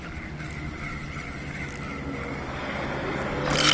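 A fishing reel being cranked as a hooked bass is played in from a kayak, with a sudden loud burst of noise near the end.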